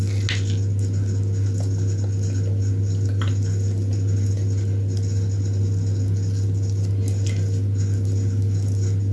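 A steady low hum, with a few faint scrapes and clicks of a wooden spoon against a glass bowl as thick cake batter is poured into a silicone mould.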